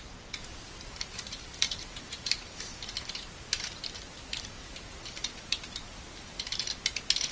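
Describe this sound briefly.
Typing on a computer keyboard: short irregular runs of keystrokes with brief pauses between them.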